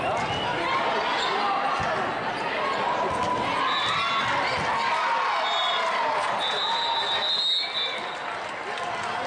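Hall din of a multi-court volleyball tournament: many overlapping voices, balls being struck and bouncing on the courts, and a referee's whistle blowing briefly twice near the middle and then once longer about three-quarters of the way through.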